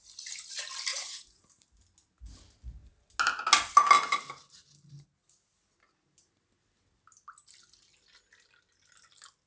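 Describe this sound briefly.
Water poured from a plastic bowl and a measuring cup into a pressure cooker holding washed rice, in several separate pours and splashes with quiet gaps between.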